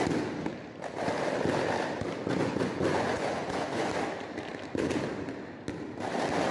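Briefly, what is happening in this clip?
Neighbourhood fireworks and firecrackers going off without a break: overlapping bangs and crackling that keep rising and falling in loudness.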